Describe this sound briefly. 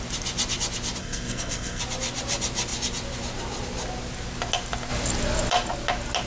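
Large flat paintbrush scrubbing acrylic paint onto a canvas: faint, quick back-and-forth strokes in several runs.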